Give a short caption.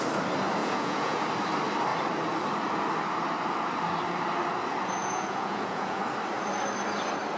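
New Flyer XD40 Xcelsior city bus pulling in to a stop and standing with its diesel engine running.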